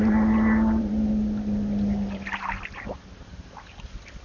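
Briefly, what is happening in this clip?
A flying insect buzzing close by.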